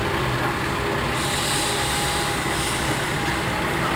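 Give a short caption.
Steady low engine rumble of yard vehicles.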